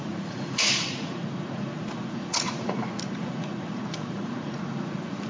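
Water pump pulley bolts on a 3.1 L engine being broken loose with a 10 mm wrench while a screwdriver holds the pulley: a sharp metallic crack about half a second in, a smaller one about two seconds later, then a few light clicks of the tools.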